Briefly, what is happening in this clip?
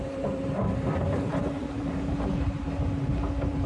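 Volvo EC220EL tracked excavator running steadily as it digs a trench, its engine rumble carrying a steady whine.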